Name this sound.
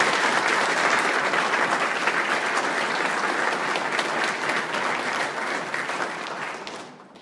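audience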